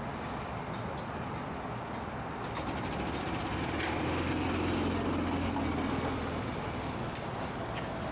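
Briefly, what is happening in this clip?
Outdoor ambience with faint background voices.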